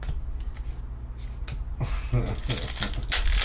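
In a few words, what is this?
card pack wrapper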